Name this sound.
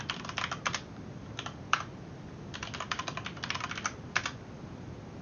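keyboard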